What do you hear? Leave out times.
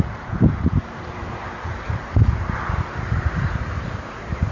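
Wind buffeting the microphone in irregular gusts, heavy and low in pitch, with faint voices of people close by.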